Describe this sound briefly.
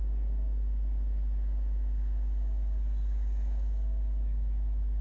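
Steady low rumble of town street traffic, with no distinct passing vehicle or sudden sound.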